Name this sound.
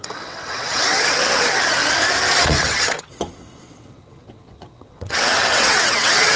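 electric drill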